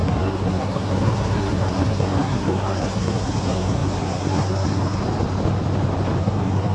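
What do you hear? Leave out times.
Wind rushing over a motorcycle-mounted action camera's microphone while riding, over a steady low hum of engine and road noise.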